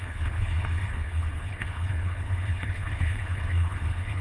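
Airflow buffeting the camera microphone in paraglider flight: a steady low rumble, with a few faint clicks.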